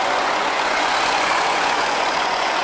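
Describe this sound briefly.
English Electric Class 37 diesel locomotive and its coaches passing slowly: a steady engine drone and rolling wheel noise.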